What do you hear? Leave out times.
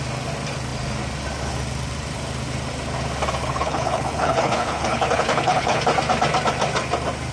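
Heavy diesel excavators with pile-driving attachments running on a sheet-piling site.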